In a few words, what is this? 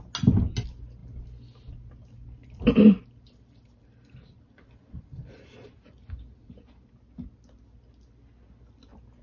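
spoon and dishes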